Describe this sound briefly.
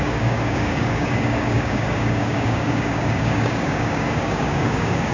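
Steady background noise with a low hum underneath, unchanging throughout.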